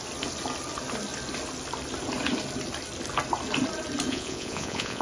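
Thick tomato stew bubbling and popping in a steel pot as it boils down, with a wooden spoon stirring it partway through.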